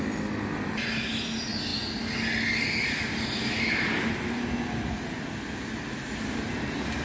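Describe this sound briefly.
Steady road-traffic noise at a busy intersection.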